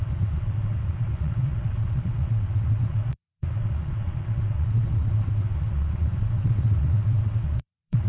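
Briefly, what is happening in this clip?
Low, steady rumble of a passing cruise ship's engines.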